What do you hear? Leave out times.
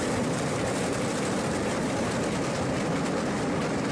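Sugar beet piler running, with sugar beets tumbling through its receiving hopper onto the conveyors in a steady, loud clatter over the machine's rumble.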